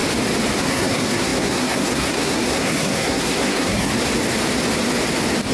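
Loud, steady rush of a mountain waterfall dropping about 15 m over rocks, with a brief break near the end.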